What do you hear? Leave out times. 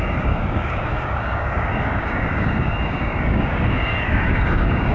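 Twin turbofan engines of a Cessna Citation 560XLS business jet running at low taxi power.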